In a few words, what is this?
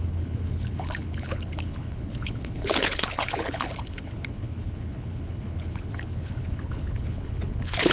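fish splash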